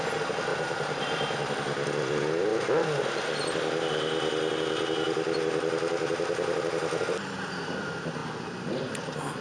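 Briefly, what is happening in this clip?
Motorcycle engine heard from the rider's seat in traffic. Its pitch climbs in long pulls as it accelerates and drops back when the throttle closes.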